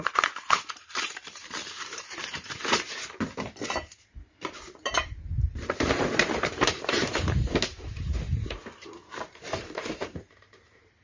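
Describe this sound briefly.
Brown packing paper crinkling and tearing as it is pulled off the red-painted steel tubes and brackets of a Pittsburgh portable tire changer. The metal parts clink and knock against each other.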